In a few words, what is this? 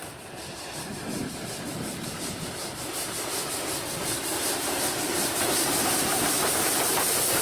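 steam locomotive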